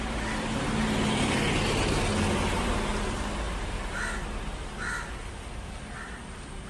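A vehicle passing by, building to its loudest about one to two seconds in and then fading, while a crow caws repeatedly in short calls.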